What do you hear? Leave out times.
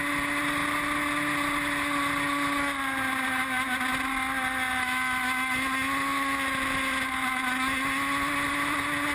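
Two-stroke gas engine of a radio-controlled R42 racing boat running flat out at high revs, heard close up from on board.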